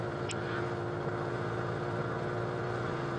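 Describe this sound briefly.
A Benelli Leoncino 250's single-cylinder engine running steadily at road speed under road and wind noise.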